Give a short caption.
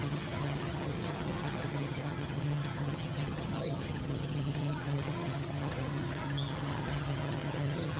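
Scooter engine idling steadily, with indistinct voices talking in the background.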